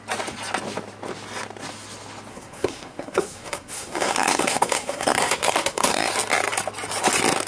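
Handling noise of tweezers and hands against a styrofoam packaging insert: scattered scraping and rustling, with a couple of sharp clicks about two and a half seconds in, getting busier from about halfway.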